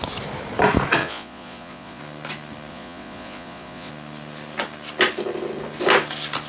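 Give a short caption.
A rotary cutter rolling through card along a steel ruler on a cutting mat.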